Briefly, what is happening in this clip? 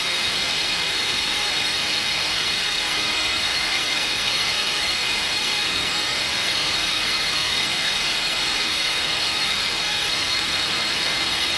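Welling universal brushed AC washing-machine motor running flat out with no load: a loud, steady high whine over the hiss of brushes on the commutator.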